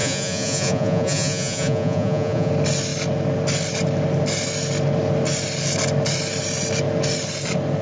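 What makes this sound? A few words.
spray can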